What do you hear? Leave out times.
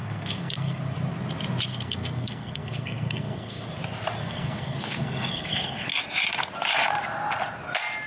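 Toy 1911-style pistol being loaded and fired. Small clicks come first as cartridges are pressed into its magazine.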